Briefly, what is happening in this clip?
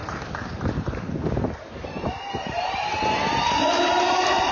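A crowd clapping, the claps growing louder.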